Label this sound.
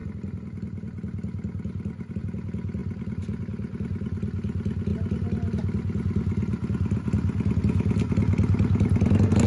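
motorcycle engine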